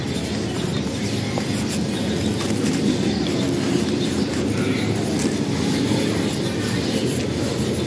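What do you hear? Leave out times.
Pencil writing on lined paper, faint, over a steady low background noise.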